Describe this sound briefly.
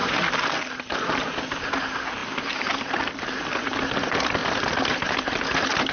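Full-suspension mountain bike (Evil The Calling) descending rough rock slabs and gravel.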